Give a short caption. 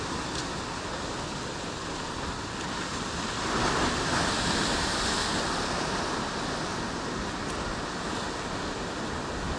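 Surf breaking over a rocky shore: a steady wash of sea.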